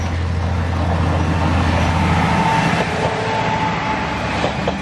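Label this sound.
diesel train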